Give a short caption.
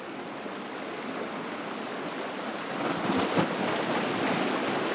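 Ocean waves breaking and washing up a beach.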